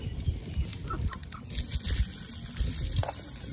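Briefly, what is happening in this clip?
Pieces of frog frying in oil in a wok, a quiet sizzle, with a few sharp clicks.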